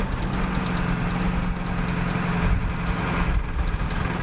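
1995 Ford F-350's 7.3-litre Powerstroke turbo-diesel V8 running steadily as the truck is driven, heard from inside the cab as a low rumble with a steady hum.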